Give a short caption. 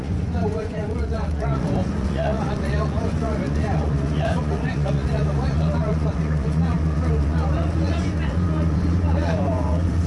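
Leyland Panther single-deck bus's engine pulling on the road, heard from inside the saloon.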